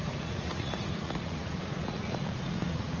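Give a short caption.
Heavy monsoon rain with steady road traffic on wet streets, a constant rush and low rumble of vehicles. Car horns toot briefly a few times.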